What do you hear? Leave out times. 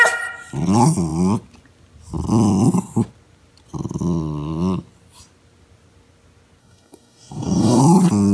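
Jack Russell terrier 'talking'.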